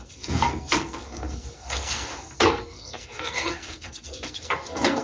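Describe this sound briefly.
Knife scraping and cutting at an armadillo carcass's skin, in irregular short strokes.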